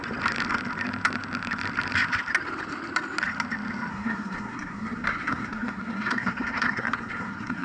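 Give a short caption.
A bicycle and its mounted action camera rattling and knocking as it rolls over paving slabs, over a steady drone.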